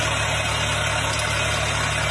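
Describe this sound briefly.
A BMW i8's air-conditioning compressor under the front bonnet runs noisily.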